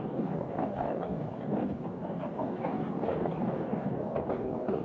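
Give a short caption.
Freight boxcars rolling past, their wheels and couplers clanking irregularly.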